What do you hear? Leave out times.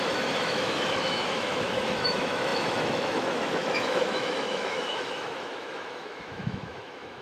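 SNCF passenger coaches rolling past.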